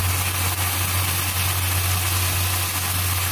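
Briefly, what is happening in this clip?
Chicken pieces sizzling steadily in their own rendered fat in a nonstick wok, over a constant low hum.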